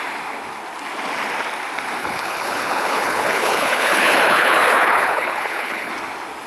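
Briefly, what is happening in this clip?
Small waves of a calm sea washing onto a pebble beach.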